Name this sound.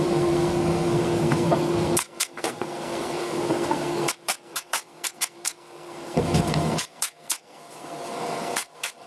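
nail gun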